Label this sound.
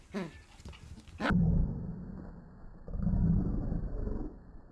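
puppy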